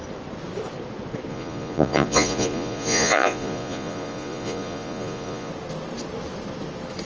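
A few light metallic clicks and then a short clatter with a little ringing, about three seconds in: a steel hand file being handled and set down on the workbench beside a clamped axe head and steel plate.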